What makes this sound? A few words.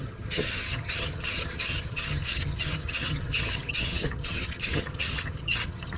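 spray paint can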